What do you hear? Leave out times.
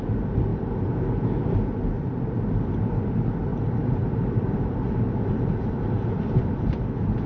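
Inside a Tesla electric car driving slowly: a steady low tyre and road rumble with no engine note. A few short sharp knocks stand out.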